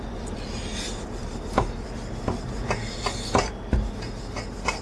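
Rolling pin working on a rolling board to roll out roti dough: a brief rubbing about a second in, then a string of light, irregular knocks.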